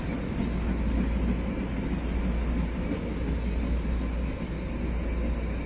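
Electric TE-90 light rail train running along the track: a steady rumble with a strong low hum and no distinct knocks or changes.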